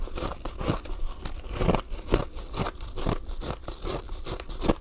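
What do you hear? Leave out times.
Shaved ice being bitten and chewed: a dense, continuous run of crisp crunches.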